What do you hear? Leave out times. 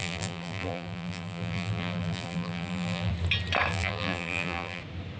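Hands pressing masala stuffing into small brinjals over a steel plate: faint rustling and scattered small clinks.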